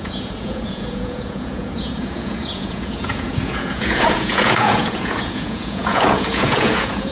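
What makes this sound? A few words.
hobby knife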